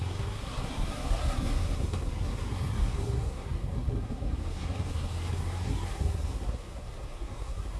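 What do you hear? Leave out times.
Motorcycle engine running at low speed in stop-and-go traffic, its revs rising and easing a few times as it pulls forward and slows again.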